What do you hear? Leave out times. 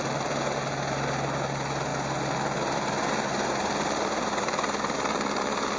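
Light helicopter flying in and coming in close: a steady rotor drone with a thin high whine that rises slightly in pitch early on.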